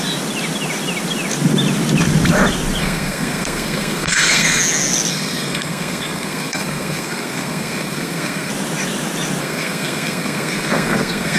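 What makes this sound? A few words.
fishing reel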